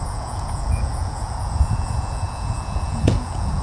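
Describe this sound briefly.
Wind buffeting the microphone, with insects trilling steadily and high-pitched in the background.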